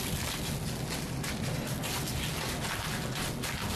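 Plastic cling wrap crinkling softly as hands fold and press it around a rice cake, in faint irregular crackles.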